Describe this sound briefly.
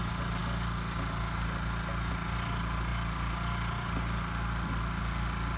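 Engine of a Kellfri ATV backhoe running steadily to power its hydraulics while the boom and bucket dig.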